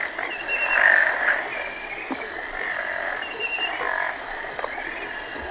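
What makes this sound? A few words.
frog chorus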